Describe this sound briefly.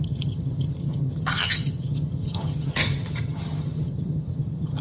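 White glue squeezed out of a rubber balloon into a glass bowl: soft sticky clicks and splats over a steady low hum.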